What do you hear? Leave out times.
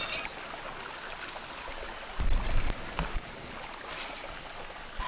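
Food being prepared on a wooden cutting board: a knife cuts through red bell peppers with a run of quick clicks on the board, with scraping and rustling handling sounds in between as seasoning is poured onto minced meat.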